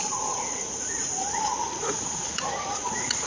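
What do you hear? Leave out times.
Forest ambience: a steady, high, pulsing insect drone with scattered short chirps throughout.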